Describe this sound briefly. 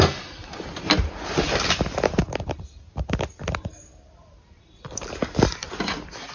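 Irregular knocks, clicks and rustling handling noise.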